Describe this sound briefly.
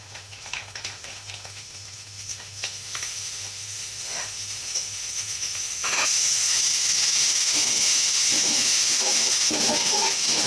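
Butter heating in a metal wok, sizzling quietly and growing louder.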